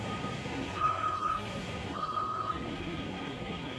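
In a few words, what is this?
crane alarm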